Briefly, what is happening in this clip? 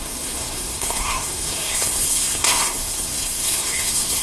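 Diced boiled potatoes frying in oil in a nonstick pan, a steady sizzle, while a steel spatula stirs and tosses them.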